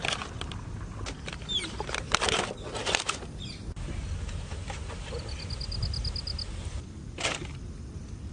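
Outdoor sound: a run of sharp crackles and clicks, then a small bird's quick trill of about ten even notes a little past the middle, and one more sharp click near the end.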